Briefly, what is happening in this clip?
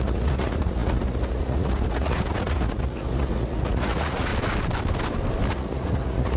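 Motorboat running at speed.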